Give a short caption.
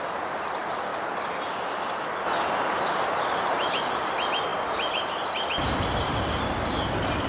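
Forest ambience: a steady rushing background with small birds chirping and trilling throughout.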